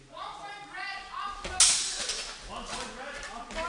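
Voices talking in an echoing sports hall, with one sharp crack of a sword strike about two seconds in as the fencers engage.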